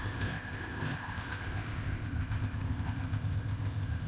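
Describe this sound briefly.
Ski-Doo snowmobile's Rotax 700 two-stroke twin engine revving.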